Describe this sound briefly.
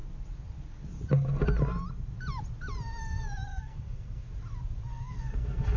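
Puppy whimpering: a few short high whines that fall in pitch.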